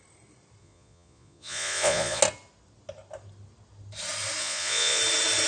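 Cordless drill/driver running in two bursts: a short one about one and a half seconds in, then, after a few light clicks, a longer steady run from about three and a half seconds in that gets louder partway through.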